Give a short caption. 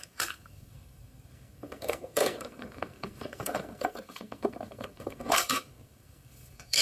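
Plastic eyeshadow cases being handled and snapped open.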